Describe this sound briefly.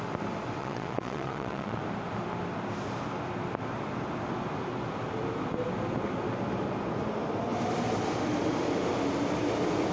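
MTR M-Train electric multiple unit pulling out of the platform: a rising whine from the traction motors as it accelerates, over the rumble of wheels on the rails.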